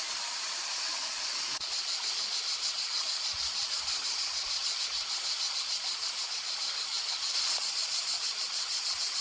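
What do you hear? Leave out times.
Mountain stream spilling in small cascades over porphyry rock into pools, a steady rushing trickle. A high insect chirring runs over it.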